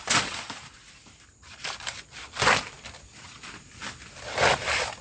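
Undergrowth being slashed with a machete: crunching, swishing strokes through vegetation, the three loudest about two seconds apart with smaller ones between.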